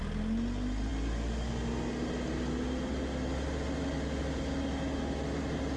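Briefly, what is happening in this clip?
New Holland B95 backhoe loader's diesel engine running steadily under load while the front loader bucket pushes dirt.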